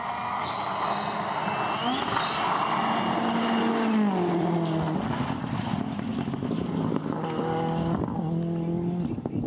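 Ford Fiesta R5 rally car's turbocharged four-cylinder engine at hard throttle on gravel as the car passes close by. It grows louder to about three and a half seconds in, then the pitch drops as it pulls away. The tone steps up and down again near the end as it shifts gears in the distance.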